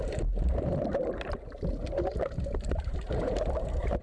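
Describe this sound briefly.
Muffled underwater rumble and gurgling of seawater moving around a camera held underwater, with scattered small knocks.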